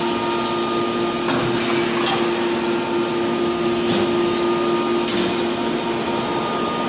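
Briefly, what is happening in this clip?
Steady hum and whine of an aluminium bar induction heating line running: several steady tones over general machinery noise, with a few short clacks along the way.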